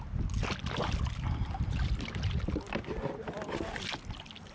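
Water splashing and sloshing in a series of short irregular splashes, over a steady low rumble of wind on the microphone.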